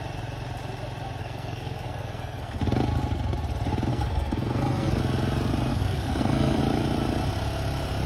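Motorcycle engine running while riding, getting louder about two and a half seconds in.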